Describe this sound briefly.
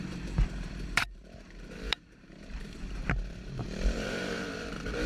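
Dirt bike engine heard from the rider's own bike, revving up and down repeatedly as the throttle is worked over rough trail, with a few sudden brief drops off the throttle.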